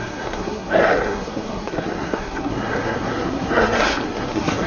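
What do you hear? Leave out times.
A hiker's hard breathing under a pack: a few audible breaths.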